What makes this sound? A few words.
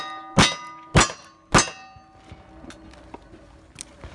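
gunshot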